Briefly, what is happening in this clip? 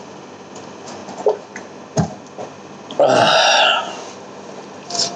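A person eating rice and curry by hand, with wet chewing, lip smacks and short clicks of the mouth and fingers scattered throughout over a steady faint hum.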